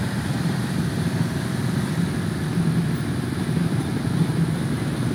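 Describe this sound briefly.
Motorcycle engines idling in a dense crowd make a steady low rumble.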